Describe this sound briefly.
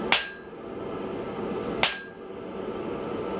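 Hand hammer striking red-hot wrought iron on an anvil.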